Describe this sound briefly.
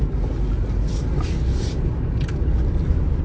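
Diesel Mitsubishi Pajero rolling slowly, heard from inside the cabin: a steady low rumble of engine and tyres.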